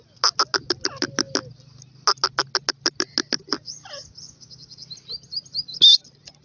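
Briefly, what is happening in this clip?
Francolins (teetar) calling.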